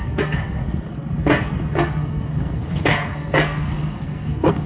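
Alpine coaster sled climbing the lift section of its metal rail track: a steady low drone with sharp clacks, mostly in pairs about half a second apart, repeating roughly every one and a half seconds.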